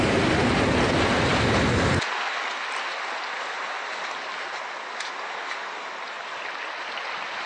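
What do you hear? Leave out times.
Sea surf rushing, with wind buffeting the microphone and adding a heavy low rumble.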